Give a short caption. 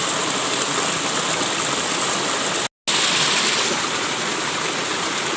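Shallow stream water running steadily over rocks at a small waterfall, with no other distinct sounds. Its loudness jumps up and down abruptly several times.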